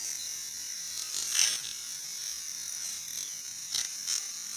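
Black snake firework tablets burning: a steady high hiss with three short crackles, the loudest under one and a half seconds in and two smaller ones near the end.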